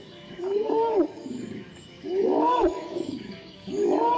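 Bornean orangutan calling: three loud calls about a second and a half apart, each rising and then falling in pitch.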